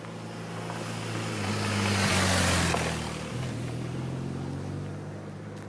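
A motorcycle approaching on a gravel road and passing close by, getting louder to a peak partway through, its engine note dropping in pitch as it goes past, then fading as it rides away. A single sharp click comes just after the loudest moment.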